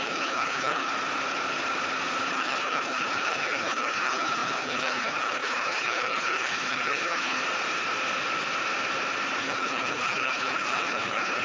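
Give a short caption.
Motorcycle cruising at a steady highway speed, its engine running at an even pitch under a constant rush of wind and road noise.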